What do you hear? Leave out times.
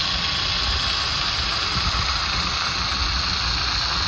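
Märklin Z-scale model train running along its track.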